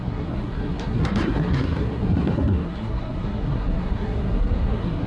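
Scooter wheels rolling down a steep wooden mega ramp, a steady rumble mixed with wind on the microphone.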